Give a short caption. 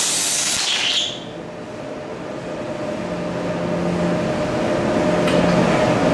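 Steady machine hum.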